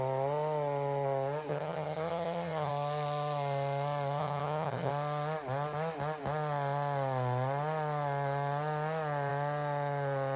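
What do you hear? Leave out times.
McCulloch 125 Super Pro chainsaw, a big-displacement two-stroke, running at full throttle while cutting through a large log, its engine note wavering as the chain loads in the wood.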